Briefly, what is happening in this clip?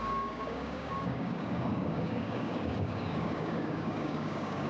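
Caterpillar 938F wheel loader's diesel engine running and revving up and down as it works.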